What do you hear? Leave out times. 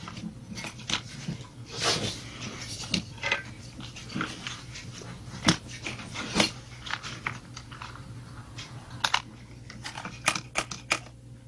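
Irregular small clicks, taps and rattles of plastic and metal parts and wiring being handled and fitted onto a Husqvarna 440 chainsaw's carburetor area, over a steady low hum.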